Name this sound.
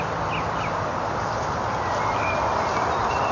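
outdoor ambience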